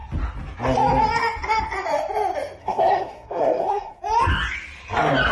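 Laughter in several short bouts, with a baby's laughter among it.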